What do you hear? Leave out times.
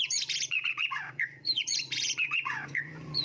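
White-rumped shama (murai batu) singing.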